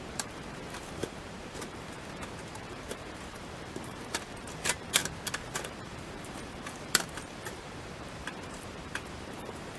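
Sheet-metal top cover of a DX BROADTEC DV2011E7 VHS/DVD combo recorder being handled and fitted back onto the chassis: scattered light clicks and metallic knocks, the loudest about five and seven seconds in, over a steady hiss.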